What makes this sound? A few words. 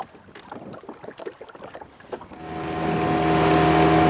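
outboard motor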